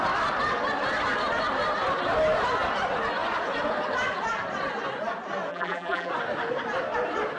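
Loud, unbroken human laughter, easing slightly over the last few seconds.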